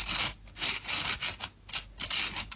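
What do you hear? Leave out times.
3D-printed plastic puzzle pieces rubbing and scraping against each other as they are handled, a quick, irregular run of short scrapes.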